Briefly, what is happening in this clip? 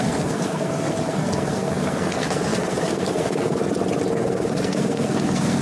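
Water lapping and splashing against a small boat's hull, over a steady low rumble of the boat's motor.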